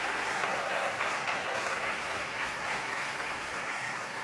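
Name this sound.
audience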